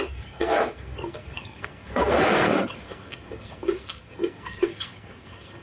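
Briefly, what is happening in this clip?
Close-up eating sounds of a person chewing crispy fried battered tofu stuffed with meatball: scattered soft mouth clicks and smacks.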